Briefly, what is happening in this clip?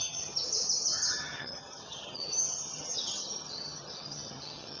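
Woodland birdsong: several songbirds singing in short repeated high phrases and trills, over faint background hiss.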